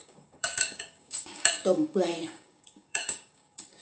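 Metal spoon clinking and scraping against a glass bowl while scooping soup, with several sharp clinks.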